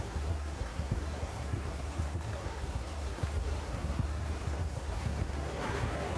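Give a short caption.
River rapids rushing steadily around an open canoe, with a low wind rumble on the microphone.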